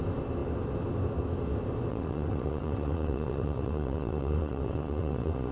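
Steady low background rumble with a faint high steady hum over it, and no distinct strokes or knocks.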